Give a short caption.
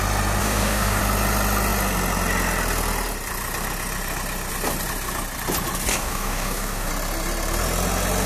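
JCB 3DX backhoe loader's diesel engine running.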